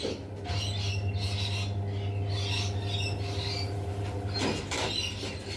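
Birds chirping and calling, with two short harsh calls just before five seconds in, over a steady low hum.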